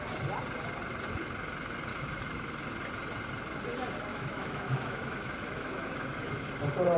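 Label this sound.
male voice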